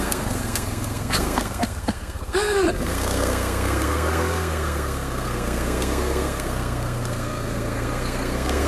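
Yamaha Kodiak 450 ATV's single-cylinder four-stroke engine running under load as it works its way out of deep snow. Its pitch rises and falls with the throttle, with a quick rev about two and a half seconds in and a few short knocks just before it.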